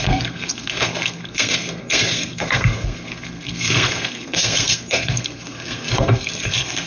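A wooden spoon stirring a wet mix of chicken, broccoli, rice, condensed soup and chicken broth in a ceramic crock pot: irregular wet sloshing with occasional sharp knocks.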